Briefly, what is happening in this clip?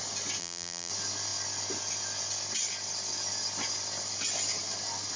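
Vibratory bowl feeder of an eyelet machine running with a steady hum, the metal eyelet rings rattling as they shake along its track.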